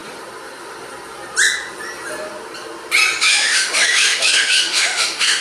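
Puppies yelping and yipping while play-fighting: one sharp yelp, then a fast run of high-pitched yips from about halfway through.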